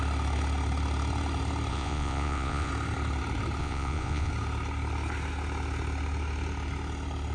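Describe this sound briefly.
Swaraj 744 FE tractor's three-cylinder diesel engine running steadily.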